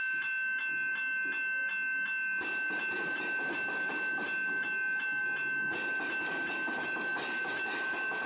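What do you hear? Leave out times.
Level-crossing warning bells ring in a rapid, evenly repeating pattern.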